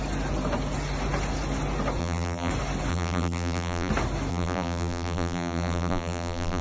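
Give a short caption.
International Harvester McCormick 55W Electrall baler running, driven by its electric motor: a steady mechanical hum with a light clatter.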